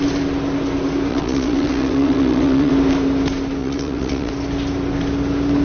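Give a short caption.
Interior sound on the upper deck of an Alexander Dennis Enviro400 Trident double-decker bus on the move.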